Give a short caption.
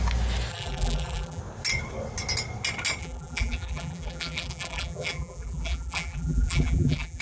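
Irregular light metal clicks and clinks of lug nuts being threaded by hand and snugged on a wire wheel's adapter, with a low rumbling noise at times.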